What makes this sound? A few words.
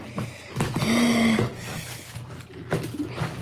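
human voice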